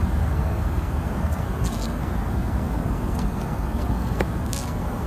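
Steady low background rumble, with a few faint light clicks as metal multimeter probe tips touch the ends of a festoon bulb.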